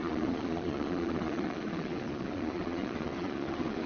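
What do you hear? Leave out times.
US Coast Guard MH-60 Jayhawk helicopter hovering close overhead, its rotor and turbine noise running steadily throughout.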